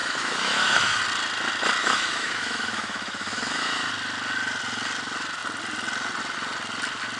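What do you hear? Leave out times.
Dirt bike engine running as the bike is ridden along a rough trail, heard from the rider's helmet camera.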